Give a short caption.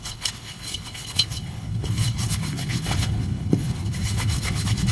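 Folded paper napkin dampened with solvent rubbing back and forth inside a Glock pistol's slide, a faint scrubbing that comes and goes, with scattered small clicks of metal being handled.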